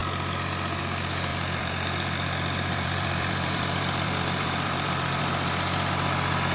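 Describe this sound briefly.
Fiat 480 tractor's three-cylinder diesel engine running steadily under load, pulling a loaded trolley, and growing steadily louder as it comes closer.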